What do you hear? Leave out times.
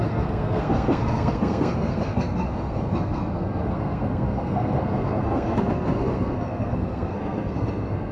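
Double-stack intermodal freight cars rolling past.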